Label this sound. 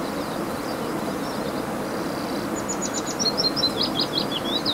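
bird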